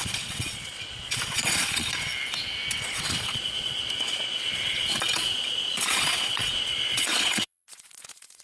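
A steel shovel scraping and clinking through stony soil as a dug-out hole is filled back in, in a few separate scoops, over a steady high insect drone. The sound cuts off suddenly near the end.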